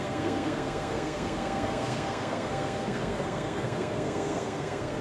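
OO gauge model Class 08 diesel shunter running, a steady diesel-like rumble over the exhibition hall's background noise.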